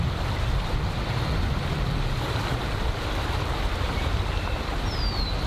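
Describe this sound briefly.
Steady wind buffeting the microphone, a rumbling rush heaviest in the low end.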